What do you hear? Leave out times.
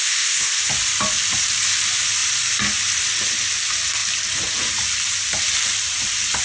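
Diced smoked pancetta with garlic and onion sizzling steadily in a metal frying pan, stirred with a wooden spatula.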